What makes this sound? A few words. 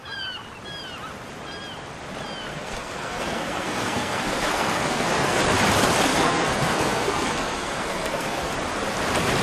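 wind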